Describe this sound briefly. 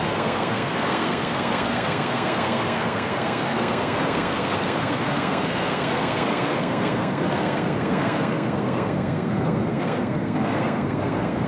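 Electric motor and propeller of a ParkZone Spitfire RC model plane running steadily in flight under heavy rushing wind noise, heard from the plane's onboard camera.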